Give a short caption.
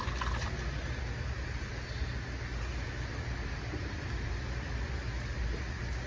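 Steady low rumble of background noise in a large indoor hall.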